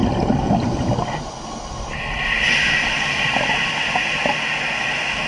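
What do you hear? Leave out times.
Scuba diver breathing through a regulator underwater.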